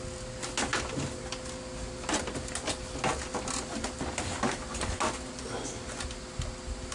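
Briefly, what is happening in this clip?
Plastic clicks and knocks as a Brother DCP-1615NW laser printer's casing and side cover are handled and taken off, over a steady faint hum.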